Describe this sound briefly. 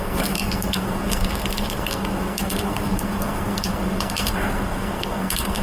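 Scattered small clicks and scrapes of a screwdriver on the small screws of a plastic toy train engine's chassis while the parts are handled.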